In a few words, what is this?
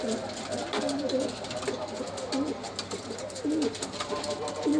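pigeon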